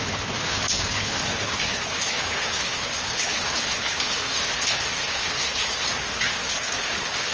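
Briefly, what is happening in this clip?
Steady rain falling, with many separate drops ticking on nearby surfaces.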